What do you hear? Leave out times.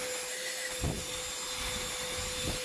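Ferrex 20-volt single-speed cordless handheld vacuum running with a steady whine and rushing air as its nozzle is worked over a fabric car seat, with a few light knocks.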